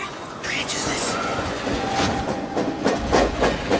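Moving train rumbling and clattering on the rails, heard from inside a wooden boxcar, getting louder with heavier knocks in the second half.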